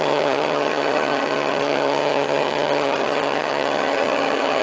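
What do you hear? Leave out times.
Diesel engine of a Kubota 75-horsepower tractor running steadily as the tractor drives, heard from inside the cab.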